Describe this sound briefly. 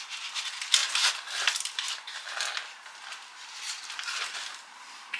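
Crusty loaf of bread being handled and cut.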